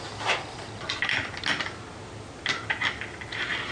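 Light metallic clicks and taps in several small clusters as small steel parts of a 1940 Hercus lathe's cross slide are handled and fitted into place.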